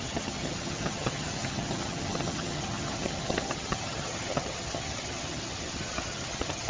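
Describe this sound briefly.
Heavy summer rain falling steadily in a downpour, with many small, sharp splashes of drops striking hard surfaces.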